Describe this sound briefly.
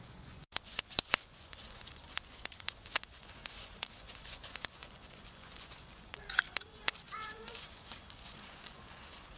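Charcoal fire crackling under a duck roasting on a spit, with many sharp, irregular snaps and pops, and the rustle of a bamboo basting brush on the skin.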